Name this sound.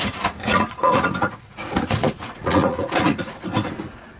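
scraping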